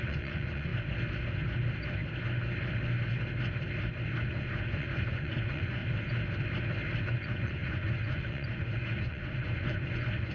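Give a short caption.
Steady rumble of wind on the microphone of a bicycle-mounted camera, with tyre noise from the bike rolling along a tarmac path. It runs unbroken and loud, with the weight in a low drone.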